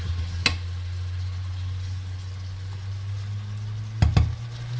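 Onion, garlic and spices sizzling in oil in an aluminium pressure cooker, stirred with a wooden spoon, over a steady low hum. A sharp knock of the spoon on the pot comes about two-thirds of a second in, and two more come near the end.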